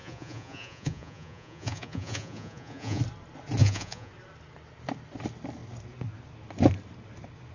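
Irregular rustles, scrapes and sharp knocks of a large lizard pushing through dry wood-chip bedding while it takes feeder mice. The loudest knocks come about three and a half and six and a half seconds in, over a low steady hum.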